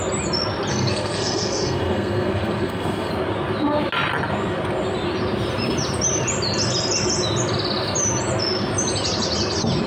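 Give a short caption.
Small birds chirping in quick repeated bursts throughout, over a steady low background hum.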